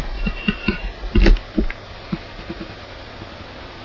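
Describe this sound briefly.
Pen stylus tapping and clicking on a tablet screen while drawing: scattered light ticks.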